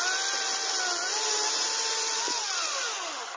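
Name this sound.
chainsaw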